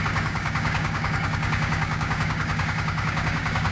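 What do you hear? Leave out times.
Wooden river motorboat's engine running steadily under way.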